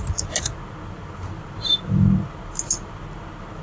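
Scattered computer keyboard and mouse clicks while someone edits code: a quick cluster of clicks in the first second, then single clicks about two and three seconds in.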